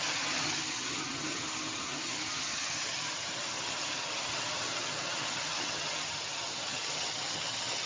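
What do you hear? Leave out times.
DR40 pile drilling rig running steadily at a construction site: a continuous loud hiss over a low engine hum.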